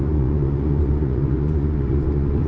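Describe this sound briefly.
Steady cabin noise inside an Airbus A220 on descent: an even low rumble from its Pratt & Whitney PW1500G geared turbofan and the airflow, heard from a window seat beside the engine.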